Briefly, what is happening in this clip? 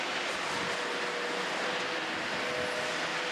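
Kobelco SK350NLC hydraulic excavator running under load, its diesel engine and hydraulics working steadily with a steady whine as it digs soil and swings to load a dump truck.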